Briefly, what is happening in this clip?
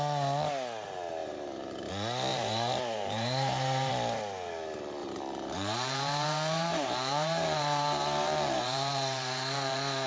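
Salem Master two-stroke gas chainsaw idling steadily.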